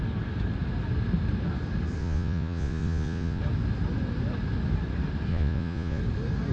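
A steady low rumbling noise with a faint high tone held above it, and muffled, indistinct voices underneath.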